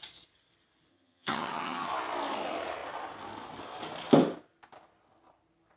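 BeyRaiderz Guardian Leviathan spinning-top toy ripped from its launcher about one and a half seconds in, whirring loudly across the hard floor as it slows, then ending in a loud knock and a few small clicks.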